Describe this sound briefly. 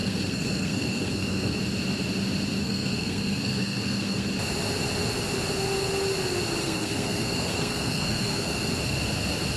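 F-15E Strike Eagle jet engines running: a steady, high-pitched whine of two held tones over a constant rushing noise.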